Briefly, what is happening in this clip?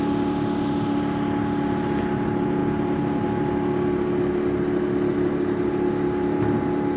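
Impact pulverizer grinding plant running, milling turmeric into powder.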